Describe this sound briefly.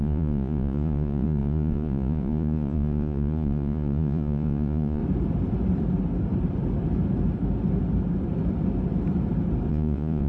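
Steady low cabin rumble of an Airbus A320 taxiing, heard from inside the passenger cabin: engines at low thrust and wheels rolling over the concrete. The noise holds even, with no build-up of a takeoff run.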